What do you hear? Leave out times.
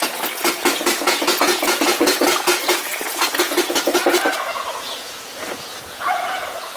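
A domestic turkey gobbling.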